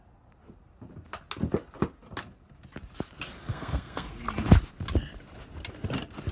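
A cat gives a short meow, which the uploader hears as the cat saying its name, "T", among knocks, clicks and rattles of clutter being handled and moved, with one louder thump just before the end.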